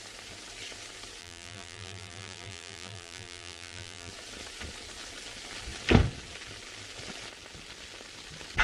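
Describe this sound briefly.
Steady hiss and crackle of a 1931 optical film soundtrack, with no other sound for long stretches.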